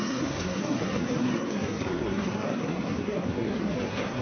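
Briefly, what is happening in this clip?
A Class 66 diesel-electric freight locomotive approaches and passes, its engine and a high whine growing louder.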